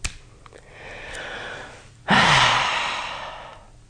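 A man sighs: a faint breath in, then a loud breathy exhale a little past halfway that fades away over about a second and a half. A small click sounds just after the start.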